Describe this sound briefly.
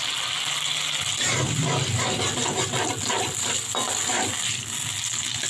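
Blended chili spice paste sizzling as it fries in hot oil in a wok, with a metal spatula scraping and stirring against the pan.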